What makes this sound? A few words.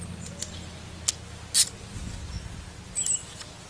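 motor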